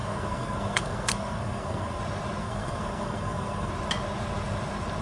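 Chopped garlic frying gently in oil in a nonstick frying pan over medium heat on a gas hob: a faint steady sizzle over a low hum, with a few small pops about half a second in and again near the middle.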